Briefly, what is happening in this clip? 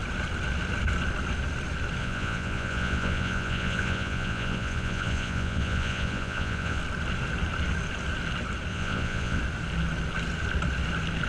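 Wind buffeting the camera microphone and water rushing past the hull of a small sailing yacht under sail, over a steady high hum.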